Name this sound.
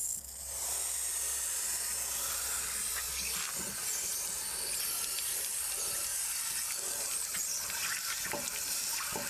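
water spray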